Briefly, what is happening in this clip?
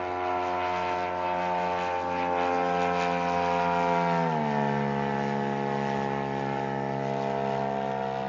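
Engine and propeller of a giant-scale 45% Decathlon RC airplane in flight, a steady buzzing drone.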